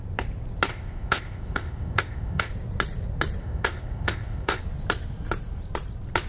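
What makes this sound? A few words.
stick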